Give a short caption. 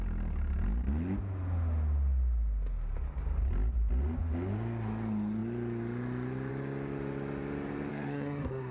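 Engine of a small off-road 4x4 revving up and down under load as it climbs out of a muddy stream gully.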